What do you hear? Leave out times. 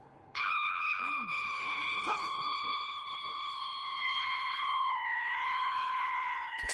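A woman singing operatically: a short rising phrase.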